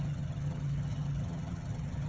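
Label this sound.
truck engine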